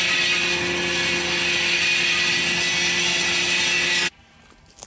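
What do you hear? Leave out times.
Powered cutting machine running steadily as it cuts sicklebush, with a constant engine note under a noisy cutting hiss.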